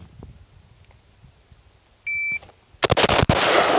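A shot timer gives one steady high beep about a third of a second long. About half a second later an Anderson-built AR-15 fires a fast string of shots, with echo trailing after them.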